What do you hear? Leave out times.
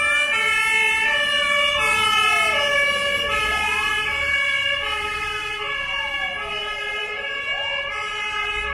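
Sirens of two fire engines sounding together.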